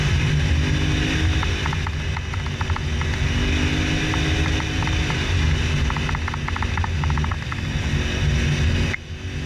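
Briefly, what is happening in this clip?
Polaris Sportsman XP 1000 ATV's twin-cylinder engine running under way.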